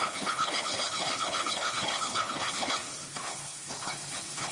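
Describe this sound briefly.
A steel ladle stirring and scraping chopped cabbage around an aluminium pan over a gas flame while the cabbage sautés with a hiss.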